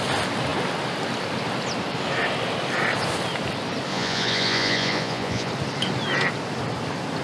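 Steady wind and water noise, with a few short, faint animal calls scattered through it, the strongest about three and a half to four and a half seconds in.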